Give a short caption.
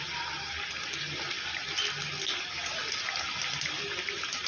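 Samosas sizzling as they fry in hot oil and ghee in a kadhai. The sizzle builds gradually.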